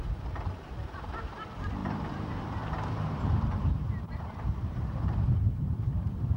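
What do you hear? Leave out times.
Vintage single-deck bus engine running as the bus moves slowly forward and pulls up.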